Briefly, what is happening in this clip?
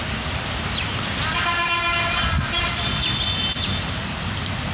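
Outdoor field ambience: a steady low rushing noise with small birds chirping now and then.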